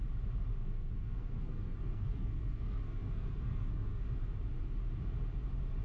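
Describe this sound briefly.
Steady low rumble of engine and road noise inside a car's cabin while driving at road speed.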